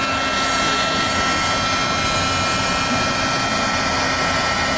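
Embossing heat gun blowing steadily over a board to melt embossing powder, its fan motor giving a constant rushing sound with a steady whine.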